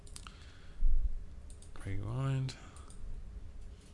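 Computer mouse clicking a few times, picked up close on a desk microphone over a steady low electrical hum. A low thump about a second in is the loudest sound.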